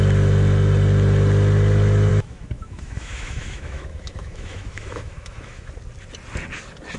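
Inflatable boat's outboard motor running steadily under way, then stopping abruptly about two seconds in. It leaves a quieter hiss of water and wind, with scattered light clicks and knocks of fishing tackle being handled.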